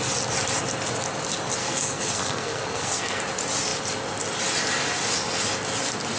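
Damp cloth rubbing and wiping over the wet clay of a freshly plastered mud stove, as a run of faint, irregular soft swishes and squelches.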